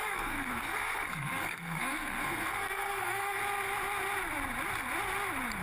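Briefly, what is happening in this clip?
Two-stroke engine of a large-scale RC off-road car, revved up and down over and over as the throttle is worked, with a few short steadier low stretches. A constant hiss of wind and gravel runs underneath.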